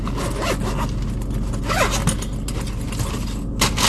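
Zipper on a fabric makeup bag being pulled open in several short rasps, the longest and loudest near the end.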